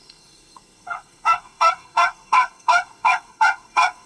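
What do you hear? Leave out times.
Wild turkey yelping.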